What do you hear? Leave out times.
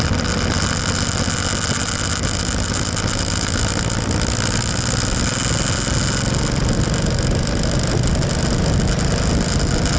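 Motorcycle running along a wet road, heard through a low-mounted action camera: heavy wind rumble on the microphone over the engine.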